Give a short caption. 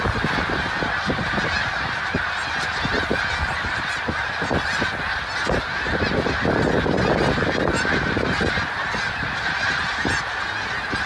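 A huge flock of snow geese calling all at once, a dense, unbroken din of many overlapping goose calls, with wind buffeting the microphone now and then.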